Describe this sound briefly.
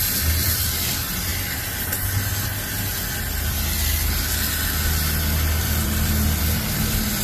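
Oxygen-MAPP gas brazing torch (Ambro Controls OXYSET, number 3 tip) burning with a steady hiss and a low rumble while heating a copper joint for brazing.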